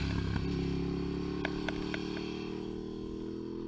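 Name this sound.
car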